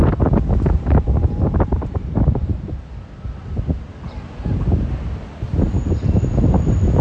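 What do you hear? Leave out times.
Wind gusting over the microphone on a moving open-top tour bus, mixed with street traffic and engine noise.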